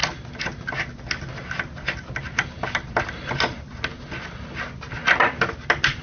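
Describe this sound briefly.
Plastic cord grip being unscrewed by hand from a plastic junction box: scattered small clicks and ticks of the threads and of fingers handling the parts.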